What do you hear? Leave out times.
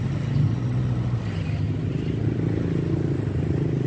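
Motorcycle engine running at riding speed with road noise.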